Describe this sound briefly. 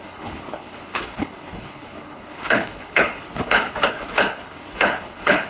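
Kitchen knife slicing king oyster mushrooms on a wooden cutting board.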